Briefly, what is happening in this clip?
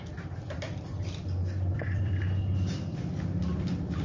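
Hands squeezing and kneading a wet ground paste of poppy seeds, coconut and rice in a muslin cloth over a metal pot, pressing out the milk: soft irregular squelching and handling noises.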